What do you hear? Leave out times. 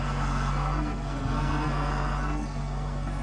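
Cat 930H wheel loader's diesel engine running steadily, with a hydraulic whine that comes and goes several times as the fork arm lifts a bundle of scrap steel bands.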